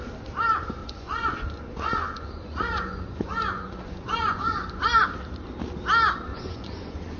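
A crow cawing repeatedly: about ten short caws, each rising then falling in pitch, spaced less than a second apart and stopping about three-quarters of the way through.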